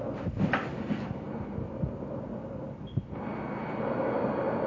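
A cat pouncing on and batting at a plastic bag on a wooden floor: soft thumps and brief crinkling of plastic in the first second or so, and another thump about three seconds in, over a steady background hum.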